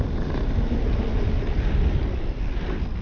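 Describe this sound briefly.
Mountain bike riding fast down a dirt trail: wind buffeting the microphone in a steady rumble, knobby tyres on dirt, and frequent short knocks and rattles from the bike over bumps.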